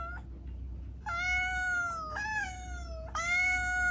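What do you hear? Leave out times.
A domestic cat meowing over and over.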